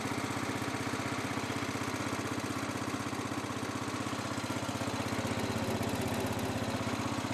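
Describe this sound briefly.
Cub Cadet 107's Kohler K241 10 hp single-cylinder engine starting.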